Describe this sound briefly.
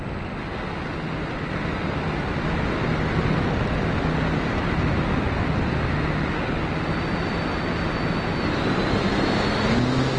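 Radio-controlled airplane's motor and propeller heard from a camera on board in flight, buried in heavy wind rush.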